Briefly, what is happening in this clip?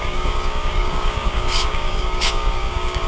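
Steady machine hum with a strong low rumble and several steady tones, pulsing quickly in loudness.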